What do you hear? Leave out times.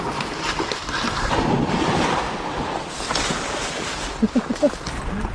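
Wind buffeting the microphone over faint water sloshing and rustling.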